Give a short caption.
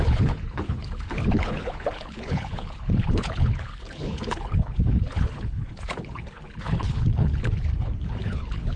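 Water slapping and splashing against the side of a small wooden boat on choppy water, with wind buffeting the microphone as a gusting rumble. Scattered knocks and clicks come from gear being handled in the boat.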